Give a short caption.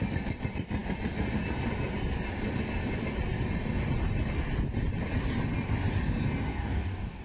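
Express train behind a WAP7 electric locomotive passing close at speed: a steady, loud rush of coach wheels on the rails.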